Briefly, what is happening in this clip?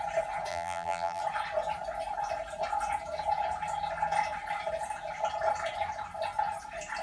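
A cat urinating through a Litter Kwitter toilet-training seat into the toilet bowl.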